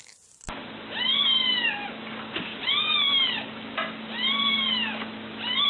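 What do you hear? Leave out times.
Cats meowing in a run of short clips.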